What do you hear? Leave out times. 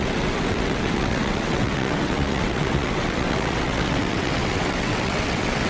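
Loud, steady rush of a fast, turbulent mountain stream in spate.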